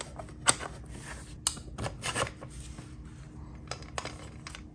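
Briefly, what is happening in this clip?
Small diecast model parts handled and fitted together: a rubber tire worked onto a plastic wheel rim and wheels set onto the metal chassis, with quiet scraping and rubbing and several sharp clicks.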